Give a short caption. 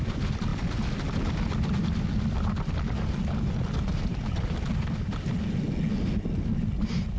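Mountain bike descending a wet, leaf-covered trail: tyres crackling through fallen leaves and the bike rattling over the ground, under a steady low wind rumble on a helmet-mounted action camera's microphone.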